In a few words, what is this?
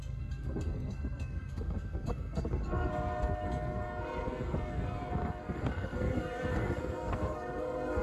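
train horn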